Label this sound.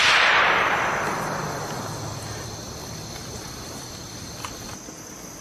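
rifle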